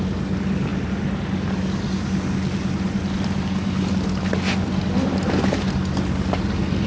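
Steady drone of the C-47 transport planes' engines in the film's soundtrack, played over a hall's loudspeakers, with a few faint clicks and no speech.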